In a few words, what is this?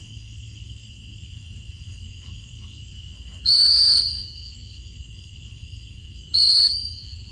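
whistle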